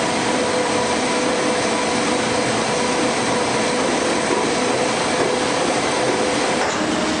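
KBA Rapida four-colour B2 sheetfed offset press running: a loud, continuous mechanical clatter with a steady hum. Near the end the hum shifts to a lower pitch.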